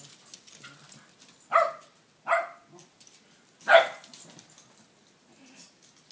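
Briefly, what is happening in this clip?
Shetland sheepdogs barking: about a dozen short, sharp barks, many coming in quick pairs.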